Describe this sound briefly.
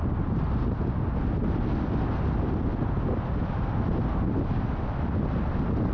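Steady road noise of a moving car with wind buffeting the microphone, a dense low rumble throughout.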